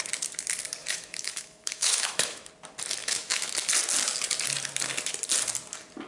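Foil wrapper of a Pokémon TCG Crown Zenith booster pack crinkling in a dense run of quick rustles as it is torn open and handled; the crinkling thins out near the end.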